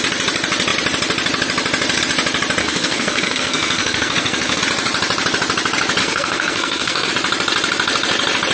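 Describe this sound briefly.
An engine running steadily with a fast, even chugging, over sand-and-water slurry gushing from a pump pipe into a dump truck's bed and draining out over the tailgate.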